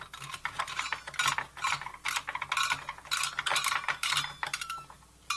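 A screwdriver tightening the screws of a desktop CPU heatsink: quick, irregular light clicks and scrapes of metal on metal. They thin out near the end, where there is a brief faint ring.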